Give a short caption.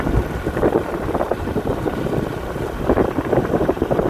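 A boat on the water, with wind buffeting the microphone in uneven gusts and water noise against the hull.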